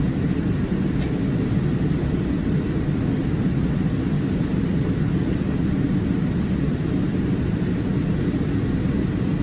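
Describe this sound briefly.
Steady in-cabin noise of a Boeing 787-8 in flight during descent, heard from a seat over the wing: an even, low rumble of engines and airflow that does not change.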